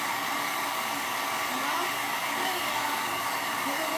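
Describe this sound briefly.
Handheld hair dryer running steadily, blowing hot air, with a constant whine over the rush of air.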